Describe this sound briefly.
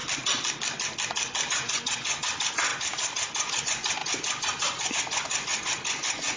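A fork beating a raw egg in a bowl for an egg wash.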